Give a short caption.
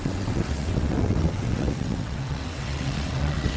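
Wind buffeting the camera microphone in an uneven low rumble.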